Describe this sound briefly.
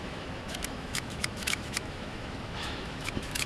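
Quick, small plastic clicks from a Minion PEZ candy dispenser being handled and its spring-loaded stem pulled open.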